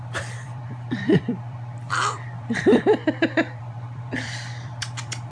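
Small dog making short whimpering sounds in a quick run, with sniffs and a few sharp clicks, over a steady low hum.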